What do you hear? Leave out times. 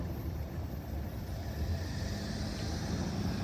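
Low, steady rumble of cars idling at a railway level crossing.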